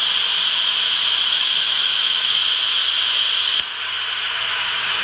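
Hypertherm Powermax 85 plasma cutter's arc cutting through metal plate on a CNC table: a loud, steady hiss with a high-pitched edge. It gets somewhat quieter a little past three and a half seconds in and cuts off at the very end.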